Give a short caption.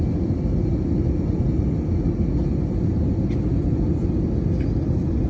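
Steady low rumble of a jet airliner's cabin noise in flight: the turbofan engines and the airflow past the fuselage.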